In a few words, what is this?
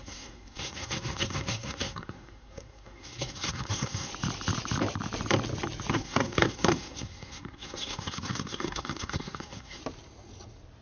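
brush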